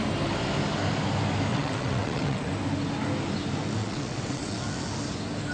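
Steady ambient background noise with a low hum, typical of distant road traffic.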